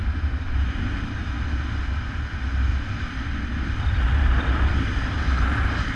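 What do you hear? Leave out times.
Wind buffeting a helmet camera's microphone under an open parachute canopy.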